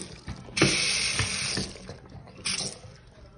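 Water running from a two-handle bathroom faucet into a sink. It comes in loud spells: strong at the start, easing, strong again from about half a second in until about one and a half seconds in, and then a brief spurt near the end.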